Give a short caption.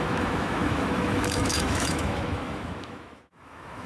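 Steady outdoor street noise of distant traffic.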